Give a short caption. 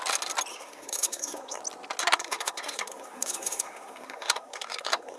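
Steel parts of a storage-shelter frame clinking and knocking together as they are handled and sorted in the crate: irregular sharp metallic clicks and clanks, with faint wavering tones underneath.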